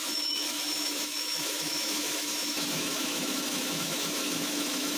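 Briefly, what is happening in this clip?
CNC vertical machining centre milling a steel shaft turned on its rotary axis under flood coolant: a steady hiss of coolant spray with a low machine hum and faint high whistles from the cut.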